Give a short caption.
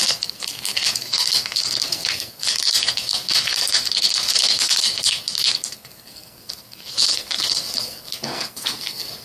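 Crinkling of a trading-card booster pack wrapper being torn open and handled.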